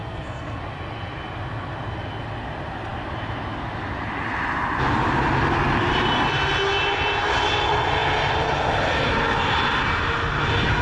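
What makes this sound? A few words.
jet engine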